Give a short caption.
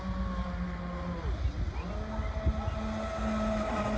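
Large electric RC catamaran's brushless motor whining as the boat runs across the water.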